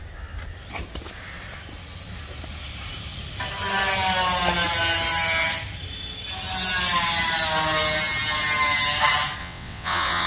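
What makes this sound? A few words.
machine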